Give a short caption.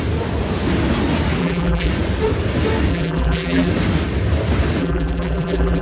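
Freight cars of a CN train rolling past: a steady, loud rumble and clatter of steel wheels on rail, with short high wheel squeals now and then as the cars head into a curve.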